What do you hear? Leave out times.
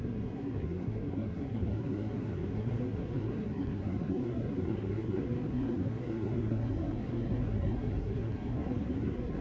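Steady engine and tyre noise of a car driving, heard from inside the cabin.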